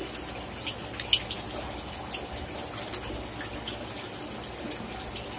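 Close-up wet chewing and mouth clicks from eating oven-roasted chicken, pulling meat off the bone: many small, irregular smacks and clicks.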